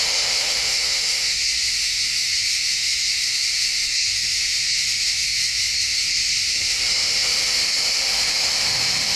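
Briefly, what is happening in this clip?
Cicadas singing in a steady, high, rapidly pulsing drone, with soft breaths of a breathing exercise, drawn in through the teeth and let out through the nose, heard a few times beneath it.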